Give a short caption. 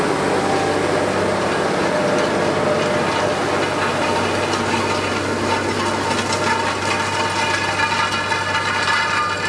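New Holland T9.450 tractor's diesel engine working steadily under load as it pulls a Kverneland CTC 600 stubble cultivator, with the cultivator's frame and tines rattling through the soil.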